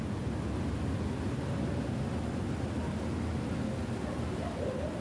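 Steady rush of running water, with faint distant voices near the end.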